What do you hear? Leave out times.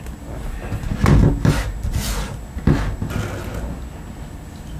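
Handling knocks and clicks as a hollow plastic action-figure head is moved about and set down on a cutting mat.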